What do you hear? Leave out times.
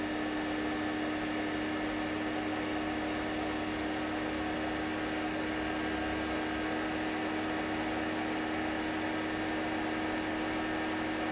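PC power supply humming steadily with its fan running while it drives an HHO dry cell electrolyser at about 8 amps, 11.5 volts.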